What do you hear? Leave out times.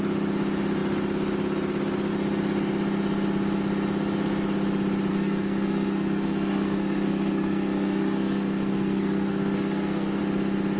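Outrigger boat's engine running at a steady speed, heard from on board as an even, unchanging hum.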